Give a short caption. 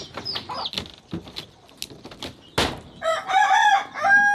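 Chickens calling.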